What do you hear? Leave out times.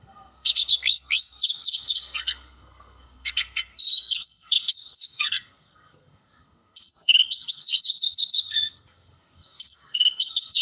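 Male Javan bush lark (branjangan) singing.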